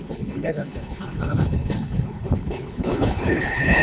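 Passenger express train running on the rails, with a steady rumble and the clatter of wheels over the track. About three seconds in it grows louder, and a long high wheel squeal sets in, sagging slightly in pitch.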